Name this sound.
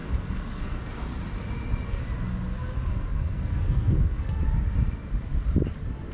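car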